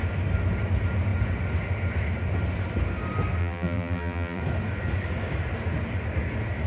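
Freight train of tank cars rolling past, a steady rumble of steel wheels on the rails.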